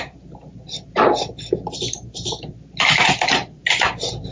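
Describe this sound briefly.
Typing on a computer keyboard.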